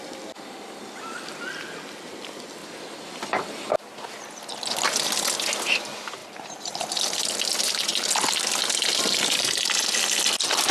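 Water and freshly boiled naengmyeon noodles pour from a plastic tray into a collapsible silicone colander, draining with a steady splashing hiss that grows stronger about halfway through. Two sharp clicks come about three and a half seconds in. Near the end a quick run of wet crackles sounds as the noodles are worked by hand in the colander.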